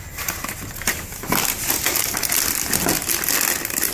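Plastic packaging and bubble wrap crinkling and rustling as they are handled, in irregular crackles that grow busier after the first second.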